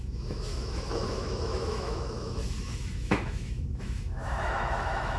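A woman's slow, deep breathing while lying face down in a diaphragm-strengthening 'crocodile breath' drill: a long breath drawn in through the nose, then a breath let out through the mouth. A single short click comes between the two breaths.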